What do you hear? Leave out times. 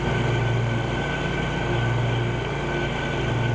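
Scag Cheetah 52-inch zero-turn mower running steadily while mowing: a loud, deep engine drone with a slow throb and a thin steady high whine over it.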